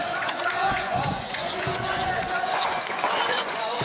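Men's voices shouting and calling out over one another, unintelligible, with bursts of low rumble on the microphone in the first half.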